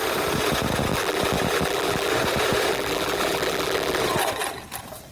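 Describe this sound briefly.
Serger (overlock sewing machine) running, stitching the sides of PUL-and-fabric bag pieces in a continuous chain.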